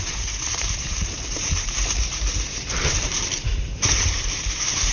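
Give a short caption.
Mountain bike descending a dirt forest trail: tyres rolling over packed dirt and dry fallen leaves, under steady heavy wind rumble on the bike-mounted microphone.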